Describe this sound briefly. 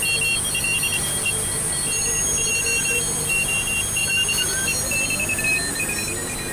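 Morse code (CW) signals beeping on and off at several pitches over steady hiss, heard through a homebrew N1TEV regenerative shortwave receiver.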